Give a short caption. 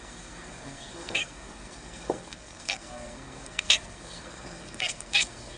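Tortoiseshell cat making short chirping meows, about seven brief calls, while it watches sparrows outside the window.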